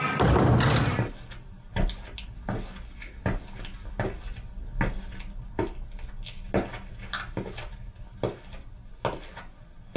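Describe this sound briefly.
A door with a chrome knob being opened, a loud knock and rattle of the latch and door.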